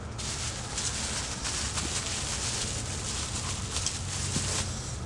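Plastic bubble wrap crinkling and rustling as it is pulled off by hand, starting about half a second in and stopping shortly before the end.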